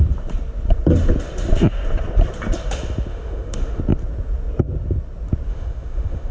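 Footsteps on a concrete floor and gear knocking as an airsoft player moves quickly, a run of irregular thumps and sharp clicks over a low rumble.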